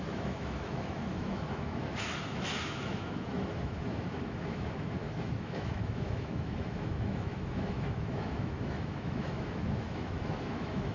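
Steady low rumble of road traffic and escalator machinery, with two short sharp noises about two seconds in.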